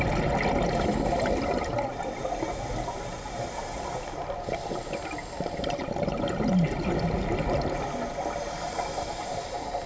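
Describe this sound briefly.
Scuba regulator breathing underwater.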